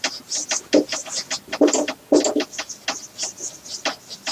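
Whiteboard marker writing on a whiteboard: a quick run of short, faint squeaky strokes, several a second.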